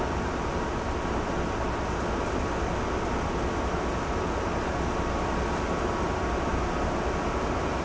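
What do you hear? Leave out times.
Orion V CNG transit bus heard from on board, its engine running steadily with road and cabin noise and a faint steady whine.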